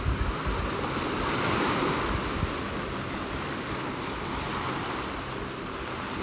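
Small ocean waves washing up onto a sandy beach at the water's edge, the surf swelling a little louder about a second in.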